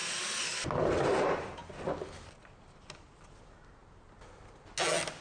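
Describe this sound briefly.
Cordless battery drill spinning up with a steady motor whine.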